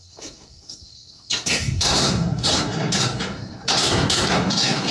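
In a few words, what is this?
tie-down strap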